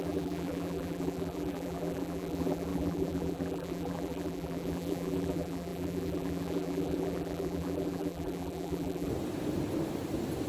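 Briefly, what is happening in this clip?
Steady rumble of surf breaking on a sandy beach, mixed with wind on the microphone.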